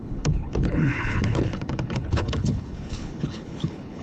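Hard plastic knocks and clatter as a fish-measuring board is pulled out and laid across a plastic kayak. A quick run of knocks starts about half a second in and dies away before three seconds in.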